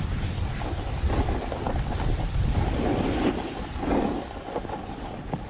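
Snowboard sliding and scraping over packed snow as it carves downhill, with a hiss that swells and fades, and wind rushing over the microphone.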